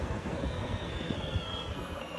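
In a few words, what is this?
wind noise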